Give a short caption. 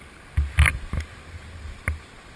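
A few sharp knocks and clicks over low rumbling.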